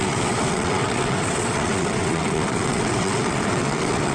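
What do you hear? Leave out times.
Boeing 747-8F's four GEnx jet engines running steadily at taxi power as the freighter turns on an icy, snow-covered apron, with a steady high whine over the engine noise.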